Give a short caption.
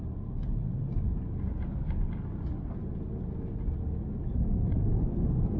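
Airbus A350-900 landing, heard inside the cabin.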